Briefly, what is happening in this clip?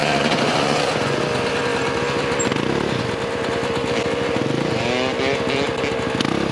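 Yamaha YZ125 two-stroke dirt bike engine running under throttle.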